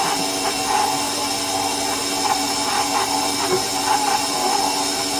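KitchenAid stand mixer running steadily, its motor humming with a steady whine as the flat beater creams butter and sugar in the steel bowl.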